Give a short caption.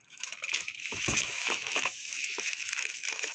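Plastic bubble-wrap packaging crinkling and rustling as hands handle it and pull it from a cardboard box.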